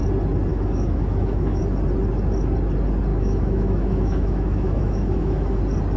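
Passenger express train running, heard from on board the coach: a steady rumble of the running gear on the track. A faint short high peep repeats a little more than once a second.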